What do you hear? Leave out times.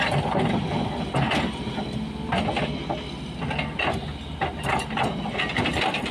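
SANY SY220 hydraulic excavator with its diesel engine running under load while the steel bucket digs and scrapes through broken stone, giving many irregular knocks and clatters of steel on rock.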